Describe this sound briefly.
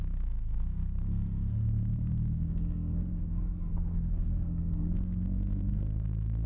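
1992 Honda Prelude's H23A1 four-cylinder engine idling.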